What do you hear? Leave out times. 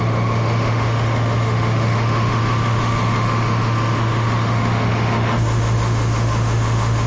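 Large milling cutter taking a heavy cut in a thick steel plate.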